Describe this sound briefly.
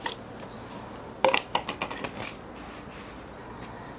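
Water sloshing and swishing in a large plastic basin as a hand stirs coarse salt into it to dissolve it into brine for salting napa cabbage. The stirring comes in bouts.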